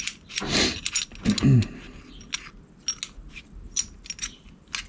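Ball screw actuator tube of a Bobcat control-valve actuator being unscrewed by hand from the motor body: scraping at the threads, then a scatter of small clicks and ticks from the plastic and metal parts being turned and handled.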